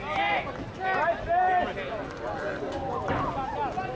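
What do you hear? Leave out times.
Spectators chattering, several voices talking over one another with no words clear.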